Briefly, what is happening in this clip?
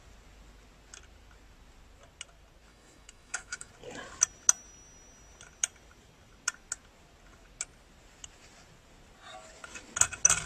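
Scattered small metallic clicks and taps from the bell and its fixing screw being fitted by hand onto an old Parrot Frères mantel clock movement.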